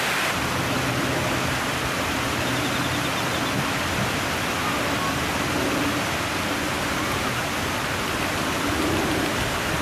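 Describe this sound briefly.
Steady, loud rushing noise with no breaks.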